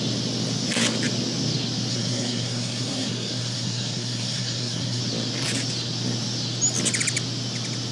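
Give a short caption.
Hummingbirds chipping as they chase each other.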